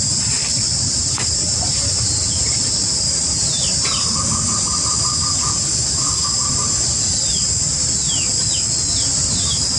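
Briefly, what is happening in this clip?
Outdoor ambience: a steady high-pitched drone of insects over a low rumble.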